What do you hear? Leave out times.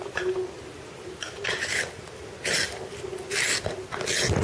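A green colored pencil being sharpened in a pencil sharpener.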